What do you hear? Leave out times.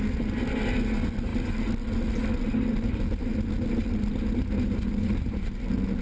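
Renault Clio 16S rally car's engine running hard under load, heard from inside the cabin with loud road and mechanical noise. The engine note holds fairly steady, with a few small steps in pitch.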